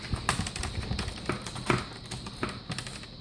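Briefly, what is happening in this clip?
Plastic screen bezel of a Dell Latitude E7440 laptop being pried off with a plastic card: irregular sharp clicks and snaps as its retaining tabs pop loose one by one, a few much louder than the rest.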